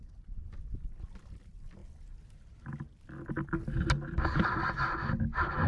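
Wind buffeting a pole-mounted action camera's microphone and water rushing past while wing foiling, rising about two and a half seconds in to a loud buzzing rush.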